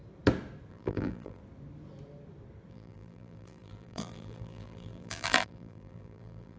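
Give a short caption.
Metal spoon clinking against bowls while scooping cake batter.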